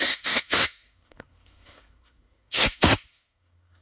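Short blasts of compressed air from a blow gun forced through an Atomizer 3 fuel injector, blowing the leftover methanol out of it as a spray: four quick blasts in the first second, then two more about three seconds in.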